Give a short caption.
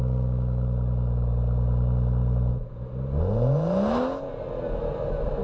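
BMW 340i's 3.0-litre twin-turbo inline-six idling at the exhaust tips.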